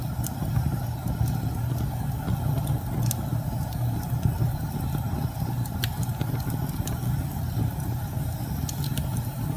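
Wood fire of split logs burning in a fireplace: a steady low rumble of flames with scattered sharp crackles and pops from the burning wood.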